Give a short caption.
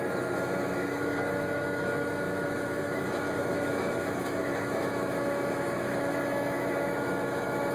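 Hagie self-propelled high-clearance applicator running steadily under way: a constant engine drone with a few faint, steady higher whining tones above it.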